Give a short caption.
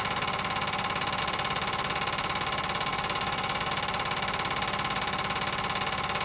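A steady mechanical hum with hiss, holding many fixed pitches and never changing in level.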